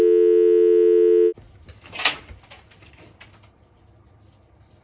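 A loud, steady two-tone telephone dial tone for about a second and a half, cutting off suddenly. Then one short sharp scrape and faint fabric-and-wire handling over a low hum from an air conditioner.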